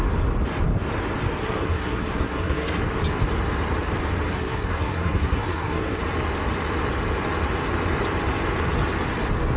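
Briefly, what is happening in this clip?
Steady wind rush over the microphone mixed with the tyre rolling on asphalt as a Onewheel Pint electric board cruises along a paved path: a constant low rumble with a hiss over it.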